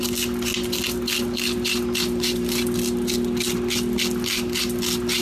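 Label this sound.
scoop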